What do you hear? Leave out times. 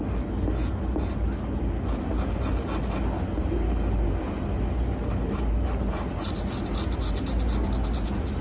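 Graphite pencil scratching on paper in many short, quick strokes as a drawing's outline is gone over and darkened.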